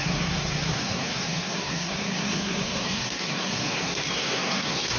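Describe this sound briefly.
Model train running on model track: a steady motor hum under hiss.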